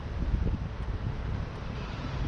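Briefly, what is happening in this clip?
Street traffic with wind buffeting the microphone.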